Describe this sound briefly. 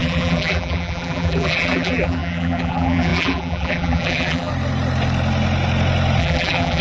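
A steady low mechanical hum, like an idling engine, runs throughout under many short, irregular sharp clicks and crackles from electrofishing in a flooded, muddy rice paddy.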